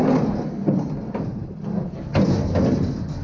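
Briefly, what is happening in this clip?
Cattle trailer being loaded.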